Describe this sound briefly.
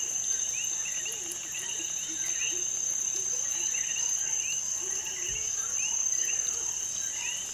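Insect chorus.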